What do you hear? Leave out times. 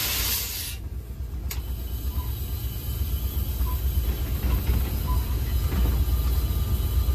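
EMD GT36HCW diesel locomotive running along the line, a steady low rumble from engine and wheels.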